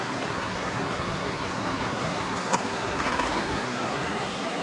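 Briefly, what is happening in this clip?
Rushing water of a mountain trout creek running high and fast in flood after days of rain: a steady, even rush.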